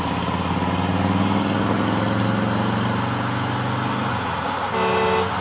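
A low, steady engine drone for about five seconds that then fades out, followed by a short higher-pitched tone, over a haze of wind noise.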